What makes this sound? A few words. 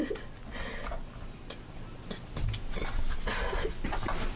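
camera handling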